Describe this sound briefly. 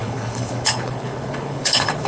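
Ring spanner tightening a bicycle's front axle nut.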